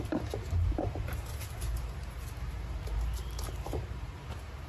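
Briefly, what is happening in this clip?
Scattered light clicks, taps and crackles as a garlic bulb is broken into cloves and the cloves and kamias pieces are dropped into an aluminum pot.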